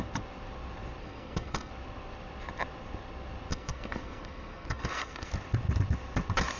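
Irregular sharp knocks and clicks, a few in the first half and a quick cluster of them in the second half, over a faint steady hum.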